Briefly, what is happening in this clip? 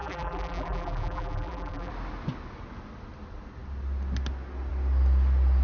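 Steady low machine hum with a hiss.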